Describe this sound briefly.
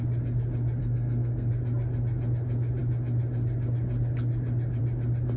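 A steady low background hum.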